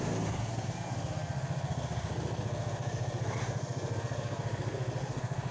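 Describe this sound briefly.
Honda PCX 150 scooter's single-cylinder engine running again after its dead-battery problem. It is heard first briefly on the move.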